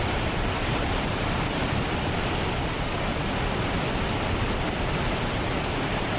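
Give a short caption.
Steady, loud rushing of Nevada Fall: an even, unbroken wash of falling water.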